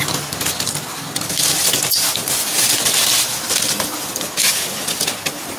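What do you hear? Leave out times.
Scattered light rustles and sharp little ticks as a macaque mother and her newborn shift on dry leaf litter, over a faint low hum that fades away.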